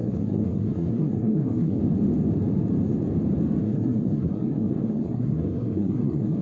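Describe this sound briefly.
Steady, loud cabin rumble of an Airbus A320 on its takeoff run, heard beside the wing: the jet engines at high thrust mixed with the wheels rolling on the runway.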